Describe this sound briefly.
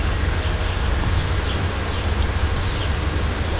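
A low steady hum with faint, short high chirps scattered through it.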